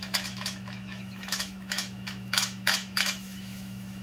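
A series of small, irregular metal clicks and taps as bolts and nuts are fitted into an L-shaped aluminium bracket on an IronRidge XR100 solar racking rail. A steady low hum runs underneath.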